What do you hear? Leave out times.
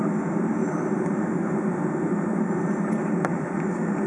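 Steady cabin noise inside a Boeing 757 taxiing on the ground: the jet engines at taxi idle together with the air-conditioning, an even hum and whoosh that does not change.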